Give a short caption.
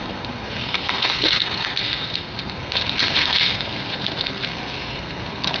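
Pond water sloshing and splashing in short, irregular bursts around float tubes.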